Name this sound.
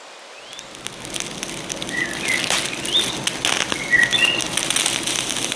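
birds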